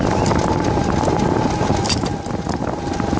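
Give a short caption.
Riding a bicycle along a sidewalk: a steady rush of wind on the microphone and rolling noise, with scattered sharp clicks and rattles from the bike and a steady hum.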